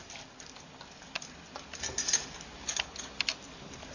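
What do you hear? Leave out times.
Puppies eating dry kibble from a stainless steel bowl: irregular clinks and rattles of kibble and muzzles against the metal bowl.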